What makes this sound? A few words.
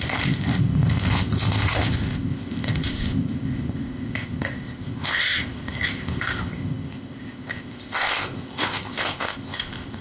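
plastic bag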